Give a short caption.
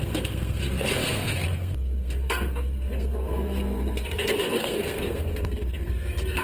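A 454 big-block Chevy V8 engine running under shifting load as it drives a seven-ton steel walking machine on Klann-linkage legs, with repeated metal clanks and scrapes from the moving legs and feet.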